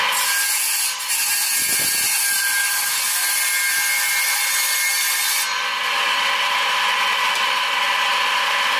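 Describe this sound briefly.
Homemade table saw, a circular blade driven by an old German 730 W electric motor, running and cutting through firewood sticks and a branch. The sound changes as the wood is fed into the blade.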